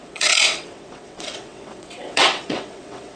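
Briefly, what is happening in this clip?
A plastic serving spoon scraping and knocking against a pan and a bowl of food: three short scrapes and knocks.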